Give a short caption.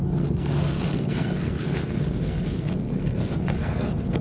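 Hands scraping, squeezing and crumbling a flour-based bait mix in a steel bowl, giving many short gritty scrapes and crackles.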